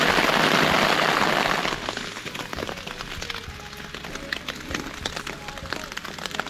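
Heavy rain pattering on a nylon tent. About two seconds in it drops away to a quiet background with scattered single drips.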